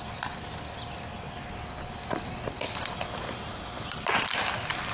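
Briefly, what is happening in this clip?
Baseball infield practice: sharp knocks of a bat hitting ground balls and baseballs smacking into leather gloves, about seven or eight separate hits over steady outdoor background noise.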